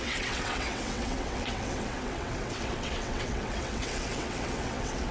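Pages of a thick photobook being handled and turned: soft paper rustling with a few light ticks near the start and another a little later.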